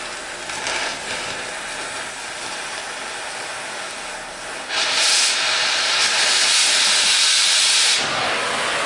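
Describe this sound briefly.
Gas cutting torch hissing steadily as it cuts through a rusted exhaust pipe.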